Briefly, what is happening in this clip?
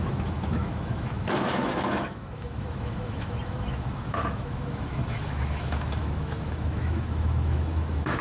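Pro scooter knocking and clattering on concrete: several sharp impacts of wheels and deck landing.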